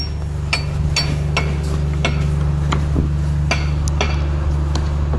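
Sharp metallic clicks, clinks and knocks, roughly two a second, as a semi-trailer's rear door latch is worked and the steel door swung open, over a steady low hum.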